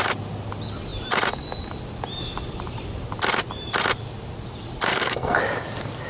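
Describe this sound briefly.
Camera shutter firing single frames: seven sharp clicks at uneven intervals, taking photos of a green heron. Faint bird chirps and a steady high insect drone sit underneath.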